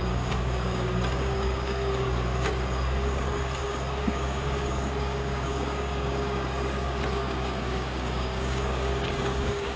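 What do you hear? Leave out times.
Kubota M6040's four-cylinder diesel engine running steadily under load as it pulls a disc plow through wet paddy soil.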